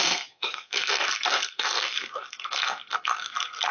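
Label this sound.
whisk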